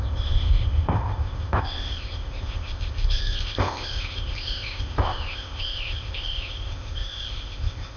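A bird calls over and over in a run of short arched high notes, one every half-second or so, over a low rumble of wind on the microphone. Four sharp clicks come in the first half.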